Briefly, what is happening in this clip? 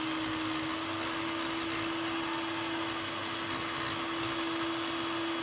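Countertop blender with a glass jar running, crushing Oreo cookie wafers into crumbs.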